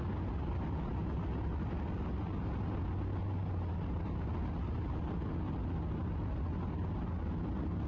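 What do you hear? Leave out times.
Steady, loud rumble of a car driving on a freeway, heard from inside the cabin: tyre and road noise, strongest low down.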